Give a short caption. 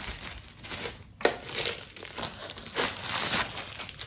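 Clear plastic packaging film crinkling and rustling as the plastic-wrapped parts of a standing fan are handled.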